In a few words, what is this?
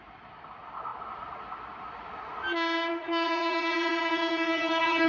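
train horn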